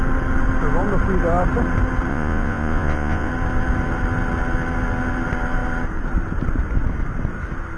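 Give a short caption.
A 1992 Aprilia Classic 50 Custom moped's 50 cc two-stroke engine running on the move, its note falling and rising several times as the throttle is eased and opened.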